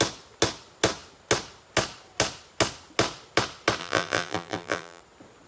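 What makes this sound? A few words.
hammering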